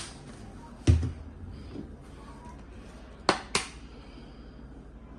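A few sharp clicks and a dull knock from seasoning containers being handled: one click just after the start, a knock with a low thud about a second in, and two quick clicks about three and a half seconds in.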